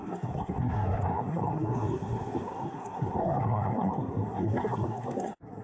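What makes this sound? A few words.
scuba bubbles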